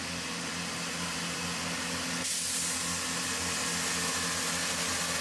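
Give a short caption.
Class 165 Networker Turbo diesel multiple unit approaching and passing along the platform.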